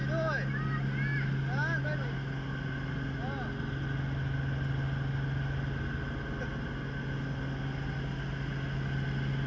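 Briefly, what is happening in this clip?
Robinson R44 helicopter heard from inside the cabin in flight: the steady drone of its piston engine and rotors, a constant low hum with a steady higher whine over it.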